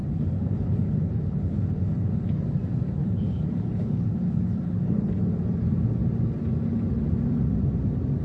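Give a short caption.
Steady engine drone and road rumble from inside a moving minivan, with the engine's pitch shifting slowly as the speed changes.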